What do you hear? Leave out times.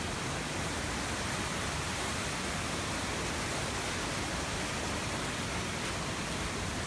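River in full flood, fast brown floodwater rushing and churning in a steady, unbroken noise.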